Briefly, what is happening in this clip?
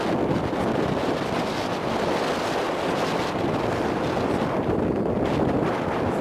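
Steady wind rushing across the microphone and open ground, a continuous, unbroken noise with no let-up.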